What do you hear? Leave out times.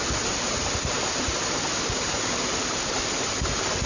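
Small waterfall pouring over a rock ledge into a stream.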